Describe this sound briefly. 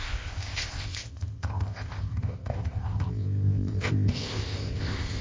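A bare hand smearing and rubbing wet mud over a clay cooking stove, a run of soft scraping strokes with a few sharper scrapes.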